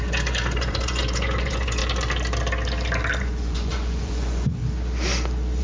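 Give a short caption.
Water poured into a cup.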